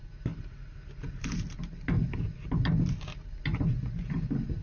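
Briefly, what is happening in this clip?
Cobbler's pincers gripping and levering nails out of a leather shoe sole and heel seat on an iron last.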